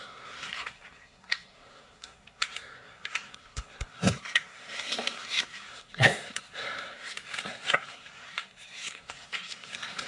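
Gloved hands working a strap wrench onto an oil filter: scattered clicks, rubbing and light knocks of the tool, with two louder knocks about three and a half and five and a half seconds in.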